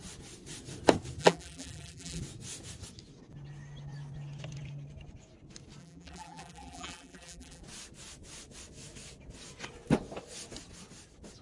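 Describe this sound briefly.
A paintbrush scrubbing liquid rust converter onto a corrugated galvanized iron roof sheet: the bristles rasp over the ribbed metal in quick repeated strokes, with a few sharp knocks scattered through.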